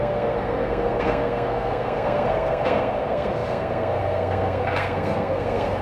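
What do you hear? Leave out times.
Motorised projection screen unrolling.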